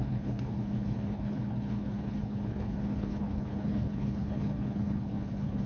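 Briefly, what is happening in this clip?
Diesel engine of a MAN Lion's City G articulated bus running, a loud steady low drone.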